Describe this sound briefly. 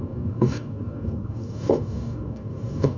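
Cleaver slicing tomatoes on a wooden chopping board.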